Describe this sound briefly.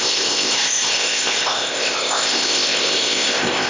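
Freight train of covered hopper cars rolling past, the wheels rumbling and clattering over the rails while the wheel flanges squeal in thin high tones.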